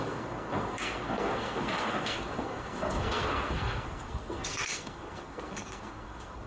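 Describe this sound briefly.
Footsteps over broken glass and rubble, with scattered clinks, crunches and knocks.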